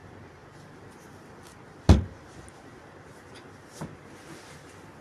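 A spoon stirring thick gram-flour batter in a plastic bowl, knocking against it: one sharp knock about one and a half seconds in, then two lighter knocks.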